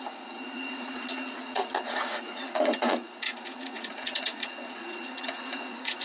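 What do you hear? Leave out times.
Light, irregular clicks and taps of wooden parts and small metal hinges as a folding pine table is handled, its top lifted and its frame opened out.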